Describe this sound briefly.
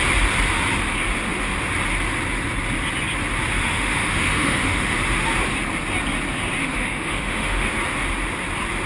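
Steady airflow rushing over a GoPro HD 960 camera's microphone in paraglider flight, a constant wind noise with a low buffeting rumble.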